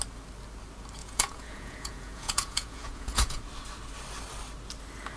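Small sharp clicks and light metallic taps from handling a mending loom and darning needle while stitching: a handful scattered through, with a quick cluster about two and a half seconds in and the loudest tap just after.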